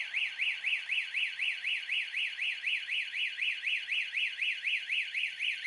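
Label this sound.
alarm siren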